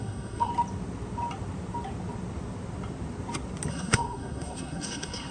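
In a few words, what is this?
cards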